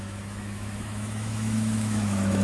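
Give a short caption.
Diesel engines of a Caterpillar 950H wheel loader and a 140GC motor grader clearing snow.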